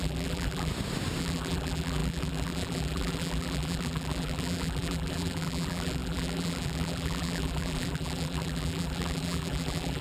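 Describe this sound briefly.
Steady rush of air over the microphone of a camera mounted on a glider's wing in flight: an even, low-heavy wind noise that does not change.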